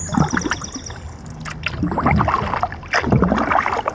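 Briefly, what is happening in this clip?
Kayak paddling.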